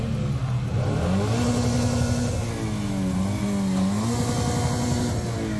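Car engine revved hard through a loud exhaust: the pitch climbs and holds, dips about three seconds in, climbs again, then falls back near the end.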